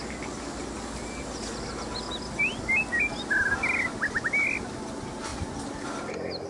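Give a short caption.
Several wild birds chirping and calling, with short slurred notes and quick trills repeated throughout.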